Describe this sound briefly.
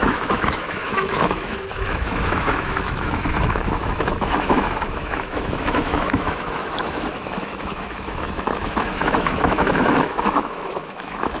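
Mountain bike descending a rough, rocky singletrack, recorded on an action camera: constant tyre noise over dirt and rock with frequent knocks and rattles from the bike, and wind rumble on the microphone.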